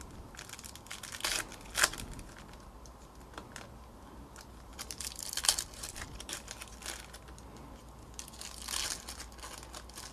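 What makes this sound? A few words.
wrapper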